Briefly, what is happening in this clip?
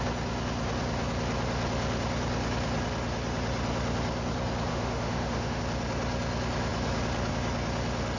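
Diesel engine of a ČKD T448p shunting locomotive running steadily.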